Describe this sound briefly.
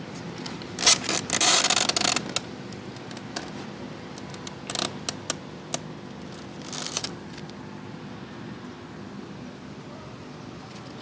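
Hands handling plastic parts of a hydroponic tub.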